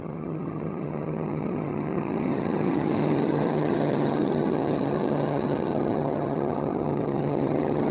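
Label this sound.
go-kart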